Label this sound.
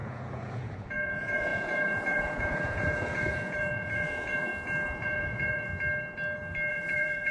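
crossing bell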